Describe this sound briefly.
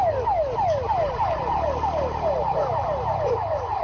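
Motorcycle-mounted police siren sounding in rapid, evenly repeated falling sweeps, over the motorcycle's engine rising and falling in pitch as it rides.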